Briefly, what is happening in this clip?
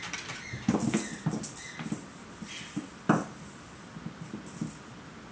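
Bengal kittens at play: crinkle toys crackling and paws scampering across a hardwood floor, with dull thumps as they pounce.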